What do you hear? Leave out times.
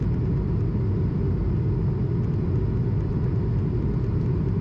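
Steady cabin noise of an Airbus A220 in flight: the low, even rush of airflow and its Pratt & Whitney PW1500G geared turbofan engines, with a faint steady whine.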